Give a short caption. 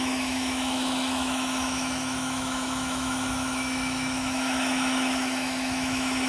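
Einhell TE-CB 18/180 Li cordless blower spinning up and running at a steady whine with a rush of air as it blows water off car paint.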